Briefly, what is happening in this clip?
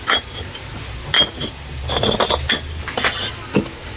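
Hollow fired-clay bricks clinking and knocking against one another as they are picked from a pile and stacked by hand: sharp, irregular clicks, sometimes several in quick succession.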